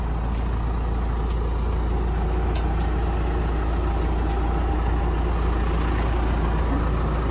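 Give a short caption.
Claas tractor's diesel engine running steadily, slowly growing louder.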